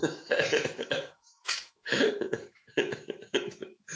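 A man laughing in short, breathy bursts between attempts at a word, with one sharp click partway through.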